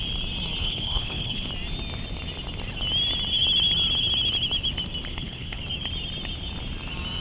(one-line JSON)
{"title": "United States Minor Outlying Islands - Midway Atoll soundscape ...", "date": "2012-03-15 07:30:00", "description": "Midway Atoll soundscape ... Sand Island ... bird call from Laysan albatross ... white tern ... black noddy ... distant black-footed albatross and a cricket ... open lavaliers on mini tripod ... background noise and some wind blast ... one or two bonin petrels still leaving ...", "latitude": "28.22", "longitude": "-177.38", "altitude": "9", "timezone": "GMT+1"}